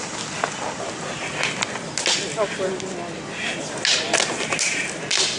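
Single rattan sticks clacking in stick-fighting sparring: sharp, irregular cracks, a quick pair about two seconds in and a burst of three or four in the last two seconds.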